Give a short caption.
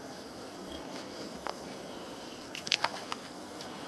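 Water splashing as a brown trout is held in the river at the side of a drift boat.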